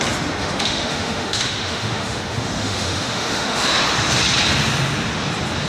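Ice hockey rink during play: a steady wash of skates carving on the ice, with short hissy scrapes from skate blades. Near the end a brief rising squeal, the loudest moment, then the sound cuts out abruptly for a moment.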